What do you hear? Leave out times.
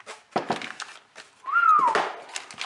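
Clear plastic bag crinkling and rustling, and packaging rubbing, as a brake caliper sealed in it is pulled from its cardboard box.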